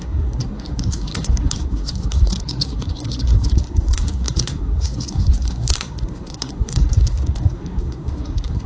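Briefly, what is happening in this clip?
A Siberian chipmunk crunching a dried vegetable chip: rapid, irregular crisp crackles of its teeth nibbling through the brittle chip.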